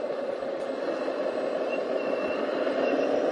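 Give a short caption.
Radio-controlled scale MAN TGA truck driving and turning on loose dirt: a steady mechanical hum, with a few faint, short high tones.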